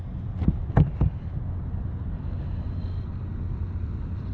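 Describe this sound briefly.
A freshly landed small mulloway flapping on the boat's carpeted deck.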